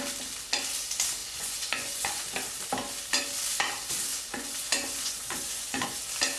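Wooden spatula stirring and scraping ginger slices and scallion pieces around a stainless steel pan, about two strokes a second, over a steady sizzle of oil on low heat.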